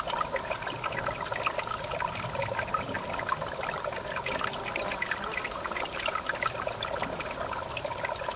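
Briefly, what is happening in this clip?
River water running with a steady trickling, babbling sound.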